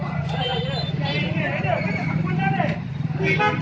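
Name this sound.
street crowd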